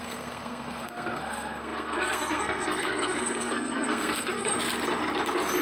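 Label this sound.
engine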